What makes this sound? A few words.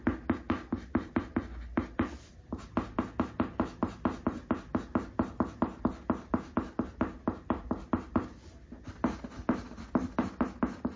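crayon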